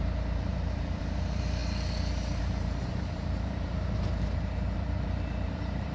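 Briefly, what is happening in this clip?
Steady low rumble of wind, road and engine noise heard from inside an open-sided vehicle moving through city traffic.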